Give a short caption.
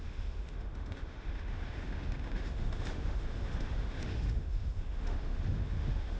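Downhill mountain bike ridden fast down a dirt flow trail, heard from a camera mounted on the rider: a heavy rumble of wind buffeting and tyres on the trail, with frequent clicks and rattles from the chain and frame over bumps.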